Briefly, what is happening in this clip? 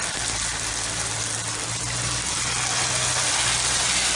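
Batter-coated banana slices sizzling as they deep-fry in hot oil in a pan.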